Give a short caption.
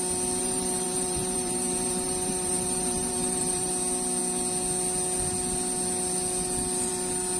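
A PCB solder-mask UV exposure unit running an exposure cycle.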